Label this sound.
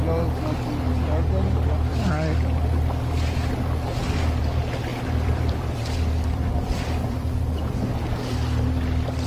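outboard motor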